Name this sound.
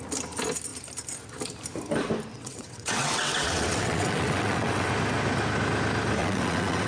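tractor engine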